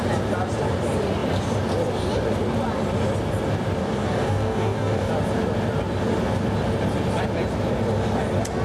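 Steady low roar of a glassworks furnace and its blowers, with a faint constant hum and a murmur of voices underneath.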